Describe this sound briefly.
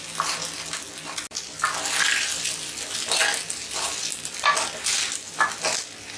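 Spatula stirring and turning sabudana khichdi (soaked sago pearls, peanuts and potato) in a pan on the stove: irregular scraping strokes over a light frying sizzle.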